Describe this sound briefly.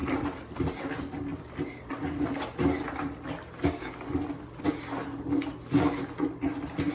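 Lehman's manual washing plunger pumped up and down in a bucket of soapy water and clothes, sloshing and gurgling with each stroke, stroke after stroke in a steady rhythm.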